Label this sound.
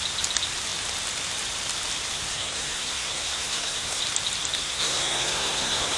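night chorus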